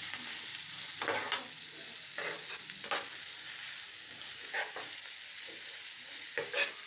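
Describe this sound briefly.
A spatula stirring and scraping a dal, green chilli and onion-tomato fry in oil in a non-stick pan, over a steady sizzle. About a dozen short scrapes and knocks of the spatula against the pan come at uneven intervals.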